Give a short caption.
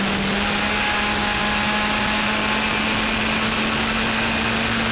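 Twin 100cc two-stroke kart engines with tuned exhaust pipes running flat out on a laydown enduro kart.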